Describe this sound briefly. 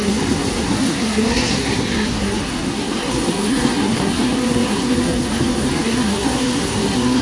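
Boeing 767-200ER's jet noise on the apron.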